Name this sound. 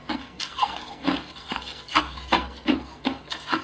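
ice chewing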